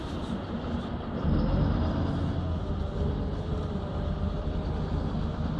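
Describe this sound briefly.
City bus engine and drivetrain heard from inside the passenger cabin, a steady low rumble with a whine that rises and falls in pitch.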